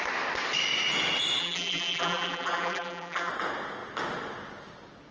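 Table tennis ball ticking: a string of sharp clicks from the ball bouncing and being struck by paddles, about two to three a second, growing fainter toward the end.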